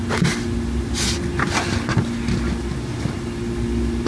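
Slow-rising polyurethane foam squishy shaped like a bread bun being squeezed and turned in the fingers: soft rustles of skin on foam and a few light taps, the clearest about half a second in. A faint steady hum sits underneath.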